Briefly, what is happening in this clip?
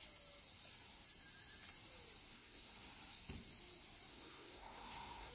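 A steady, high-pitched shrill of insects that does not let up, with faint voices of people talking in the background.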